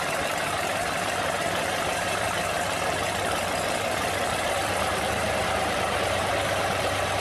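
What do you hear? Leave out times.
Supercharged V8 of a hot rod running through open headers, idling loudly and steadily.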